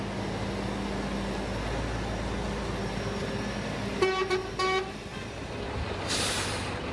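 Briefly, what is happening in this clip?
Heavy truck tractor unit's diesel engine running steadily as it drives in and manoeuvres.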